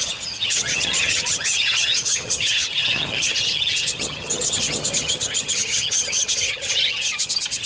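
A flock of budgerigars chattering: a dense mix of quick, high chirps and warbles, with a stretch of rapid ticking chatter in the second half.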